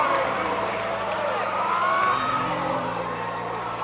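Congregation of many voices praying and calling out at once in worship, scattered and overlapping, over a low steady held hum.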